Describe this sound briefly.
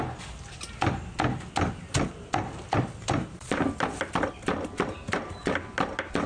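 Cleaver chopping raw pork into mince on a wooden chopping board.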